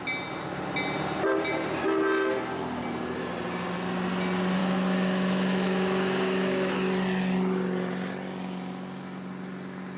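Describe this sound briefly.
Diesel locomotives rolling over a grade crossing, wheels clicking over the rail joints.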